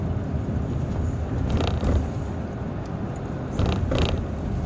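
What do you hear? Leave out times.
Intercity coach's engine and tyres heard from inside the cabin while it cruises on a highway.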